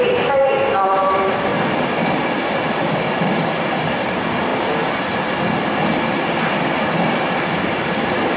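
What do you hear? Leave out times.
Long-distance express train of Mk4 coaches running along the platform: a loud, steady rush of wheels on rail with a high whine.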